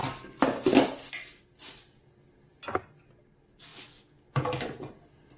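Parts of a stainless-steel electric juicer being handled and taken apart: a series of metal and plastic clatters and knocks, with a sharp click about two and a half seconds in and a last clatter near the end.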